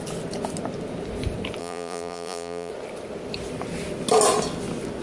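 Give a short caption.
Husky chewing and biting on raw chicken.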